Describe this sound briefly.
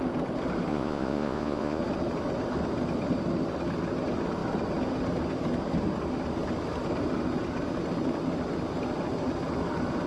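7.5-inch gauge live-steam miniature train running along the track, a steady rumble of wheels on rail.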